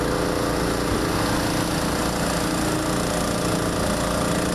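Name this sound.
small engine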